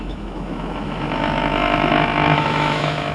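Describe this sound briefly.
Schaub-Lorenz Touring 30 transistor radio being tuned: faint hiss and hum.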